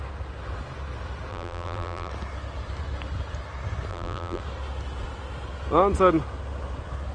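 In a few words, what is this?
barge engine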